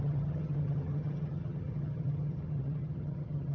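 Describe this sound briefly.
Cabin noise inside an Embraer 190 jet rolling on the ground: a steady low rumble from its turbofan engines and wheels.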